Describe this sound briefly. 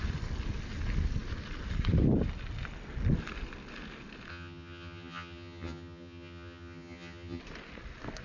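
Mountain bike rolling down a dirt trail.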